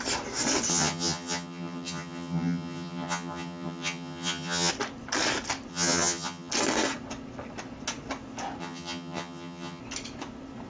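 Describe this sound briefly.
Close-miked eating of stir-fried instant noodles.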